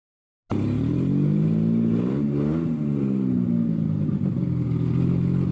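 A car engine cuts in suddenly about half a second in, revs up and back down once, then runs at a steady idle.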